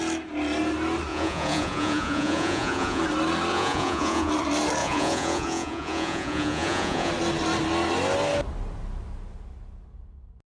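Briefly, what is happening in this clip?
Car tyres squealing continuously, a wavering high tone over loud car engine and tyre noise, as in drifting or a burnout.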